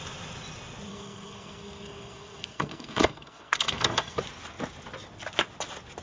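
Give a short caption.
A car's steady running hum.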